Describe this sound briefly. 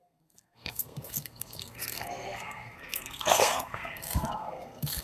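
Close-miked eating sounds of rice and fish curry eaten by hand: chewing with many wet clicks and smacks.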